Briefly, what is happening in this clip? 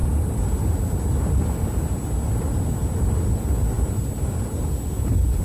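Vehicle engines with a low, wind-like rumble.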